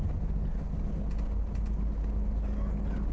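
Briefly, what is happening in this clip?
ADL Enviro 400 double-decker bus heard from inside while under way: a loud, steady low engine and road rumble, the engine note shifting up and down as it drives.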